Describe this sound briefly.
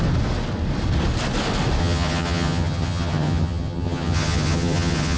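Hurricane-force wind and driving rain buffeting the microphone, the noise swelling and easing with each gust.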